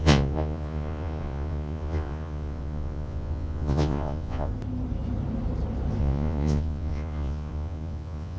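Rusty metal parts being handled and knocked together: a sharp clink about a third of a second in, with quieter knocks around four seconds in and again near seven seconds, over a steady low hum.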